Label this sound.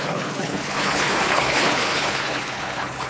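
waves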